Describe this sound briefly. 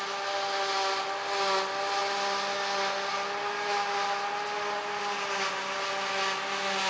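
Claas Jaguar 840 self-propelled forage harvester and the tractor alongside it running under load while the harvester chops grass and blows it into the trailer; the engine pitch wavers slightly.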